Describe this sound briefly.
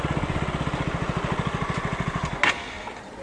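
KTM Duke's single-cylinder engine idling with an even low pulse.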